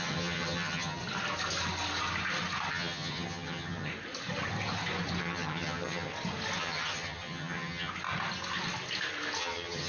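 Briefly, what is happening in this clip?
Kitchen tap running steadily, its stream splashing over a steel cup being rinsed by hand and into a stainless steel sink.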